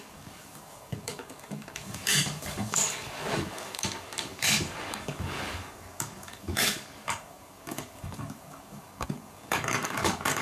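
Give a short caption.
Plastic K'nex rods and connectors snapping and clicking together as they are assembled by hand.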